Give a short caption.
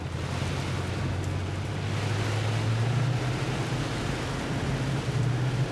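Heavy rain beating on a moving car's windshield and body, heard from inside the cabin, over the low hum of the car's engine, which rises and falls a little in pitch as it drives.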